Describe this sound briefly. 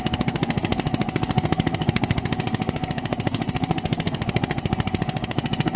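Petter diesel engine of a tube well running steadily, with a rapid, even knocking.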